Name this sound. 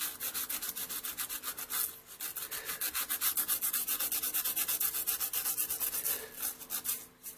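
brush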